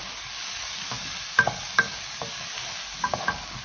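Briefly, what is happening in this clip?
Shrimp sizzling in hot olive oil in a nonstick pan while a wooden spatula stirs, scraping and knocking against the pan.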